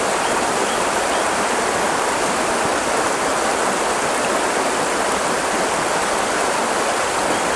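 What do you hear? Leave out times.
Shallow river water running over rocks, a steady rushing.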